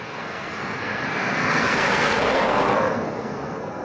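Small turbine engine of a radio-controlled model jet, a rushing jet noise that swells as the plane passes close by. It peaks about two seconds in, then drops in pitch and fades away.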